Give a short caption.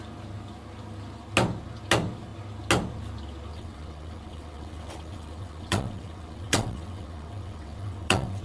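Machete chopping at a stalk of sugar cane.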